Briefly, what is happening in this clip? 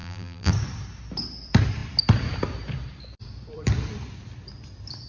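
Basketballs being dribbled on a hardwood gym floor.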